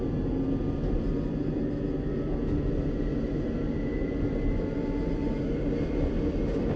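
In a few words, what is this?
train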